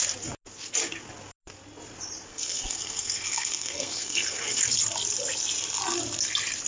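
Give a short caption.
A few crisp crackles and knocks as dry instant-noodle cakes are set into a metal pot.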